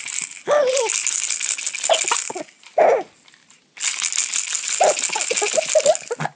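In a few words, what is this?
baby rattle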